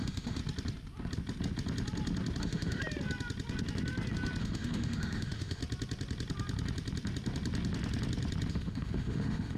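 Paintball markers firing rapid streams of shots, a dense, continuous rattle with a brief lull about a second in.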